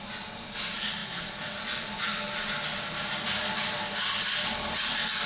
Wujiang St., Jincheng Township - Walking in the Street
Walking in the Street